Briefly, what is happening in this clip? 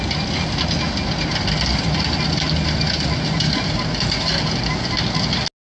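Steady low engine drone across the harbour water, with faint crackling over it.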